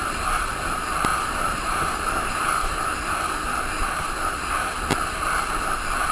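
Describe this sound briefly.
Small skate wheels rolling over asphalt: a steady rolling hiss, broken by a few sharp knocks.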